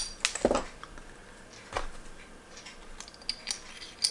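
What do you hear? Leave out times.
A metal tool clicking and scraping against a stainless steel watch case as the case back is pried off, with light clinks from the steel bracelet.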